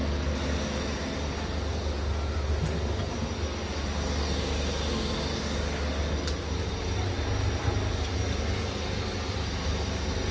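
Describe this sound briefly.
A steady low mechanical hum that does not change for the whole time, with a few faint knocks.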